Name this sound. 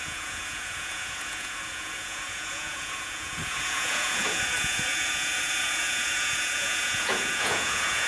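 steam locomotive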